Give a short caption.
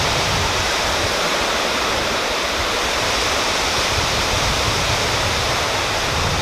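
Surf washing onto a rocky beach in a steady rush, with irregular low rumbles of wind on the microphone.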